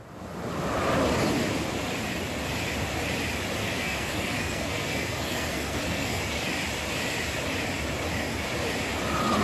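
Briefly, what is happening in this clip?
An ICE 2 high-speed train passing at speed.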